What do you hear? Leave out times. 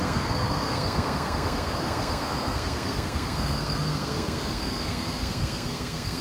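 A steady high-pitched insect trill, like a cricket's, over wind rustling the leaves of the trees.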